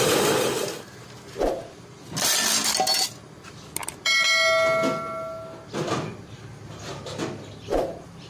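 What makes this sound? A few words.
machine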